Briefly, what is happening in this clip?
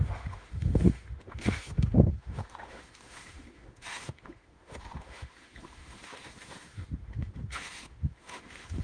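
A shovel digging into wet, geothermally heated sand to unearth buried rye bread: several separate scraping strokes of the blade in the ground.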